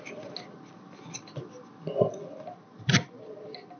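Handling noise of teleprompter parts being worked by hand: scattered small clicks and taps, a duller knock about two seconds in and one sharp, louder click about three seconds in.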